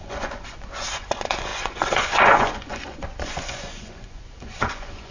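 A page of a hardcover picture book being turned: a papery rustle and swish, loudest about two seconds in, with a few light taps of hands on the book.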